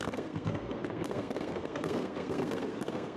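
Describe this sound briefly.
Fireworks crackling: a dense, continuous stream of small sharp pops and crackles from glittering, twinkling effects, with an occasional louder report.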